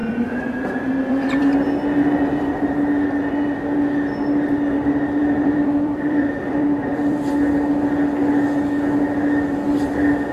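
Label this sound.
ship horn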